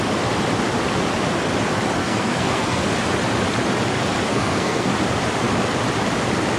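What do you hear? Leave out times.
Steady rush of a rocky mountain stream, water running over stones and a small cascade, unbroken throughout.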